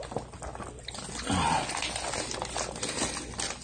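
Wet plastic fish bag crinkling in a series of short, irregular crackles as it is handled.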